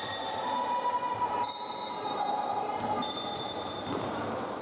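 Basketball game play on a wooden indoor court: a ball bouncing in a few sharp knocks while shoes squeak on the floor in short high-pitched tones.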